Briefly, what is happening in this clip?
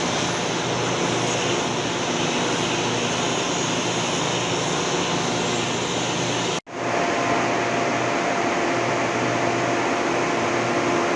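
Steady industrial machinery noise in a large workshop: a broad hiss with low hum, like big fans or ventilation running.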